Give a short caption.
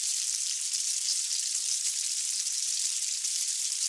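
Swarming ants rustling over their nest mound: a steady, high, sizzling hiss.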